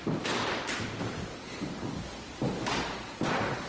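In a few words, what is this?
footsteps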